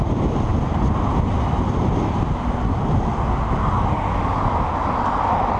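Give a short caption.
Steady wind and road rush from a motorcycle at motorway speed, heard on a GoPro action camera's microphone, with the bike's engine running underneath.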